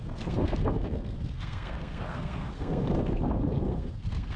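Wind buffeting the microphone over water splashing around a sea kayak on the move, with irregular splashes from the paddle.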